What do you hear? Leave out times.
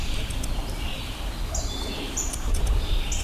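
Knife blade cutting notches into a green wooden stick.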